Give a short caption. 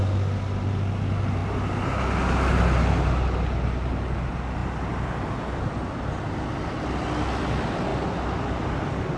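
Busy road traffic of motorcycles, cars and trucks going by.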